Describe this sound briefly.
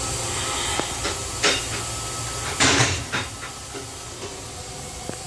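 Steady low rumble and hiss of a Metro-North M3 electric railcar, heard inside its small restroom.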